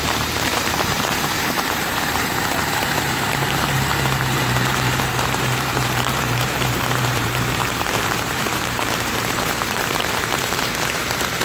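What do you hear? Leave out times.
Heavy rain falling steadily on a flooded street.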